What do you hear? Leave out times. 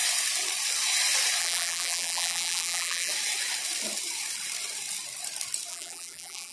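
Semolina batter sizzling in hot oil on a black griddle pan.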